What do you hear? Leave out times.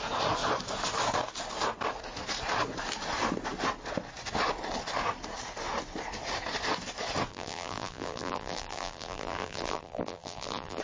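Soft freezer frost being scraped and bitten close to the microphone: a dense, irregular run of crunches and scrapes.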